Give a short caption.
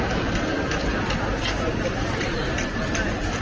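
Busy street ambience: passers-by talking, footsteps clicking on the paving, and a low rumble of traffic.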